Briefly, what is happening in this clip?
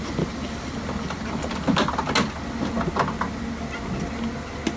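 HP OfficeJet Pro 8610 inkjet printer running a print job, with clicks and whirring as the sheet feeds and the print head moves.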